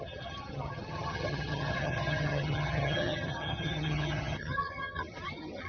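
Many voices talking at once in a crowded street, with a motorcycle engine running close by. The engine grows louder towards the middle and cuts off suddenly about four and a half seconds in, and a high-pitched voice then calls out loudly.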